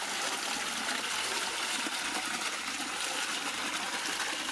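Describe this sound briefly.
Water gushing up from a ground-level pipe outlet and splashing, a steady rush, while chunks of goat meat are rinsed by hand in the flow.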